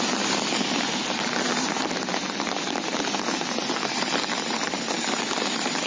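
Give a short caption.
Steady rain falling, a dense even hiss of drops.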